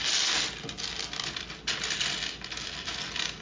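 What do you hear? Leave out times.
Loose plastic LEGO bricks clattering and rattling against one another on a tray as they are handled and gathered by hand.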